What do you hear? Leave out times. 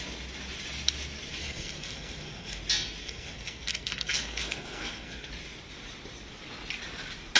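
Metal wire shopping trolley clinking and rattling as its coin-lock chain is unhooked and the trolley is pulled free of the row, with several sharp metallic clacks.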